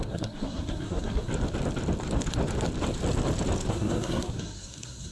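Small twig campfire being fanned by hand: gusts of air buffet the microphone as a rough, fluttering rumble over the crackle of burning twigs, which is how a struggling fire is coaxed to catch. The fanning dies down near the end, leaving the crackle.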